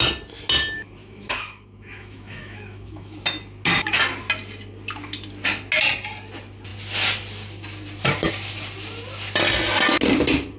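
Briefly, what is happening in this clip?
Cookware being handled: a glass pot lid lifted off, pans and utensils knocking and clinking in scattered sharp strikes.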